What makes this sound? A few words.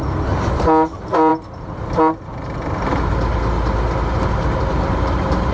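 car horn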